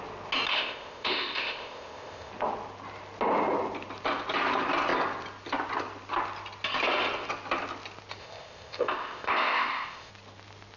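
A series of irregular sharp knocks and clinks, about a dozen hits with short ringing tails, the loudest about three seconds in and near the end, over a steady low mains hum.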